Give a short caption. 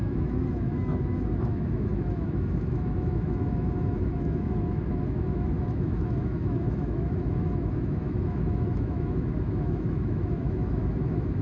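Cabin noise inside an Airbus A220-300: a steady rumble of its Pratt & Whitney geared turbofan engines and airflow, with a faint wavering whine above it.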